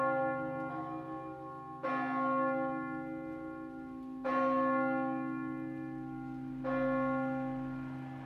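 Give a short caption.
Four Perner-cast church bells, tuned C, E-flat, G and B-flat, ringing together.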